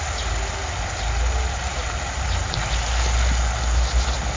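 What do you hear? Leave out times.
Thick spiced tomato-onion masala sizzling and bubbling in a wok under a layer of small whole fish.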